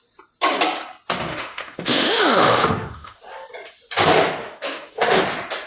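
Impact wrench spinning the lug nuts off a front wheel in several short bursts, the longest about two seconds in.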